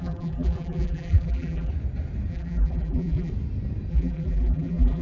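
Freight train of covered hopper cars rolling past close by, its wheels on the rails making a steady, loud rumble.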